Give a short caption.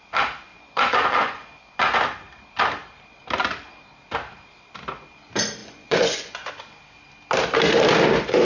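Kitchen prep.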